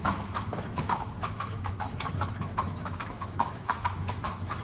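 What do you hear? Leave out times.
Horse's hooves clip-clopping steadily on stone paving, pulling a carriage whose wheels roll along beneath.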